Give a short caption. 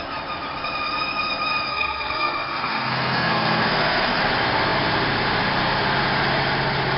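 Class 156 diesel multiple unit heard from inside the carriage while running.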